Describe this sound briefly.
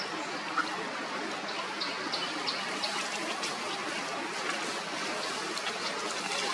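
Outdoor ambience.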